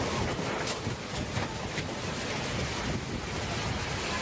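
Heavy rain in strong gusting wind, the wind buffeting the microphone into a steady loud rushing noise, with a few sharp taps about one to two seconds in.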